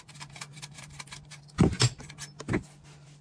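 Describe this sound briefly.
Metal gun parts being handled: scattered small clicks and clinks.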